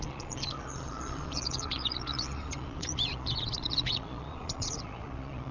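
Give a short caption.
Slate-colored dark-eyed juncos giving their high-pitched call notes.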